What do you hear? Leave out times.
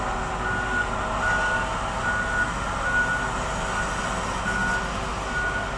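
Heavy diesel engines of a Hitachi 2600 mining excavator and haul trucks running steadily under load.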